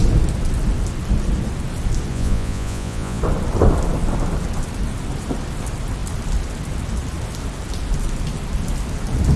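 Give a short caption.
Heavy rain falling steadily, with rolling thunder.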